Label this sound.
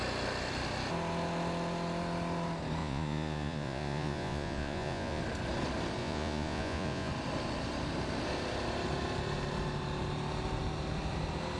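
motorcycle engine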